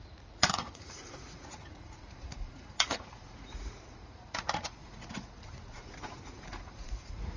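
Sharp plastic clicks and knocks, a few seconds apart, as the handle tube of a Tineco Floor One S5 cordless wet-dry vacuum is fitted and clicked into the machine's body. The vacuum is not running.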